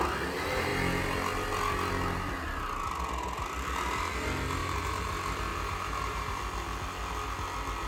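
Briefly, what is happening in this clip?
Jigsaw cutting through the sheet-metal roof of a Mazda B2200 pickup.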